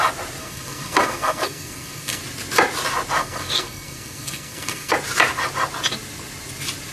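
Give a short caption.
Kitchen knife chopping a red bell pepper on a wooden cutting board.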